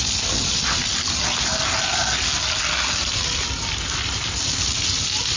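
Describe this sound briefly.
Water from a garden hose spraying over a water buffalo's back and head: a steady hiss of spray, with scattered patters and drips of water hitting the animal and the wet concrete.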